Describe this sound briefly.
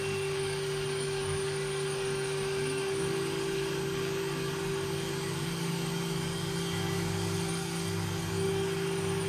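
Shaper Origin handheld CNC router running and milling wood: a steady high whine and hum over a hiss.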